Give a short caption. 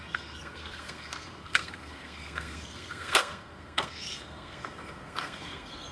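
TXP squeeze-box aluminium step ladder being folded up by hand: scattered clicks and knocks of its metal steps and spreader bars.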